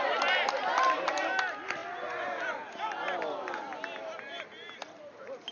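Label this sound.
baseball bat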